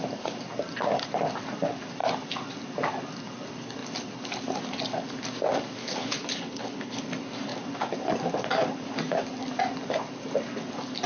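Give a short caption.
A dog gnawing and chewing on a raw beef rib bone: irregular clicks and crunches of teeth on bone and meat, a few much louder than the rest.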